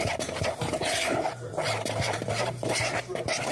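A spoon stirring a thick slime mix of glue, shaving cream and pink colouring in a bowl: repeated swishing strokes with light clicks of the spoon against the bowl.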